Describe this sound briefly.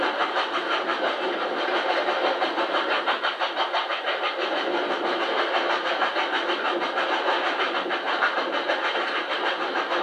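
Steam trains running at speed side by side: an R class steam locomotive working hard alongside, its fast exhaust beat mixed with the clatter of carriage wheels on rail. The sound is thin and lacks bass, as from an old VHS tape played back through a TV speaker and re-recorded.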